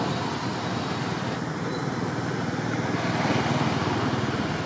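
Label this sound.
ambient noise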